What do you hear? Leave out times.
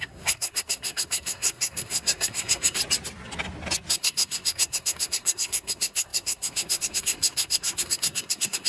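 Hand ratchet wrench clicking rapidly and steadily as its socket runs a brake caliper bracket bolt in, with a few short pauses between strokes.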